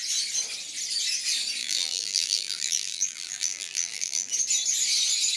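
Many caged lovebirds chattering at once, a dense wash of overlapping high chirps that never stops.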